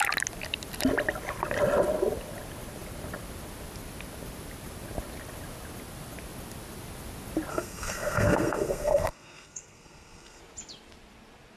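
Water splashing and sloshing around a camera held half under the water surface as a common carp swims off, with splashes near the start, around two seconds in and a louder cluster around eight seconds. The water sound cuts off suddenly, leaving near silence at the end.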